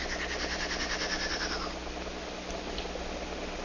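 Small laboratory vacuum pump running with a steady hum, drawing air through a hose and glass thistle tube pressed against a forearm; a hiss of air runs for about the first two seconds and then fades as the skin is pulled into the tube.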